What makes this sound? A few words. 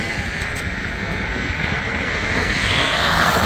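road traffic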